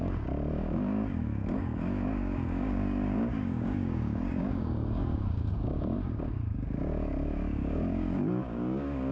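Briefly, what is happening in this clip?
Yamaha YZ450FX dirt bike's 450 cc single-cylinder four-stroke engine, held in first gear and revving up and down as the bike works along rough trail. Frequent short knocks and rattles from the bike run under the engine.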